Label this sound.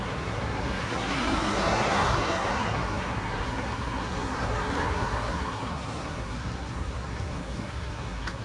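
traffic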